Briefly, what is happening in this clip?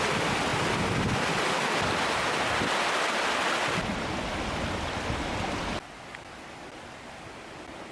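Rushing water of a snowy mountain stream, a steady hiss.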